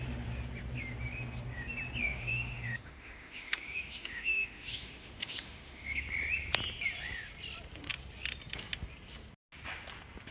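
Small birds chirping and twittering, a string of short chirps that rise and fall in pitch. A low steady hum stops about three seconds in, and scattered sharp clicks run through the rest.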